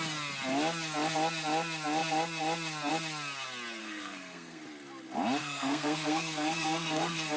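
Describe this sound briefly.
A small engine running at high revs with a wavering pitch.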